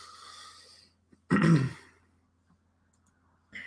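A man breathes out in a soft sigh into a close microphone, then clears his throat once, briefly, about one and a half seconds in.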